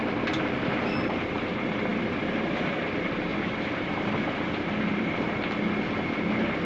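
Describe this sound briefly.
Tow vehicle engine running at low speed with its tyres rolling over a dirt driveway while it slowly manoeuvres a heavy caravan. A few light knocks and clicks sound now and then.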